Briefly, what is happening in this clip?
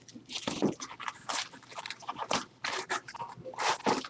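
Sleeved trading cards being handled in a cardboard box: irregular plastic rustles and small clicks, with brief pauses between them.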